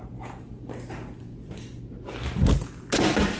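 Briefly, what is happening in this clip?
Irregular knocks, clicks and clunks of hand tools and a compression-tester hose being handled in a car engine bay, over a steady low hum.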